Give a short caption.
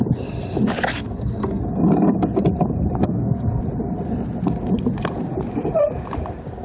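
Heavy wind rushing over the microphone of a camera on a 1968 Schwinn Stingray ridden fast.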